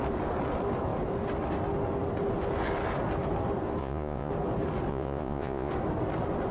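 Steady road noise of a car at highway speed: tyre rumble and wind with a constant low hum, a few faint knocks, and a brief hiss about two and a half seconds in.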